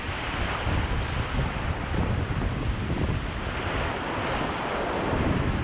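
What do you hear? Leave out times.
Whitewater rapids rushing and churning around a packraft as it runs through them, with water splashing at the bow. A heavy low rumble of water and wind buffets the microphone.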